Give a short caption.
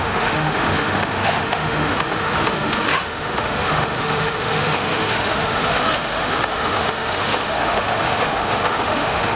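Portable concrete mixer running: its small engine drones steadily while the drum turns, with scattered knocks and clatter from the tumbling mix.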